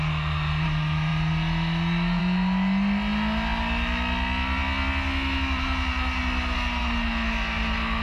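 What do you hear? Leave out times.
Honda sport bike's engine running hard on track. Its pitch slowly rises and falls as the throttle is worked through the bends.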